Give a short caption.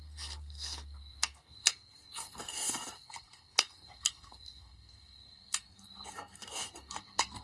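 Close-up chewing and wet mouth sounds of a person eating spiced chicken drumsticks by hand: irregular lip smacks and sharp clicks as the meat is chewed and pulled from the fingers.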